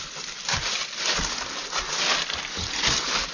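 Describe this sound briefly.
Footsteps crunching and rustling through deep, dry fallen leaves, in uneven steps.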